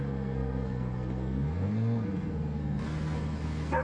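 Small outboard motor on a jon boat running under way, its pitch rising and then falling briefly about two seconds in. A dog yips once near the end.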